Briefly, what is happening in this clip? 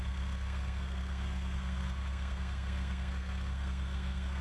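Small hovercraft's engine and fan running steadily while underway on the water, a loud, even low drone with no change in pitch.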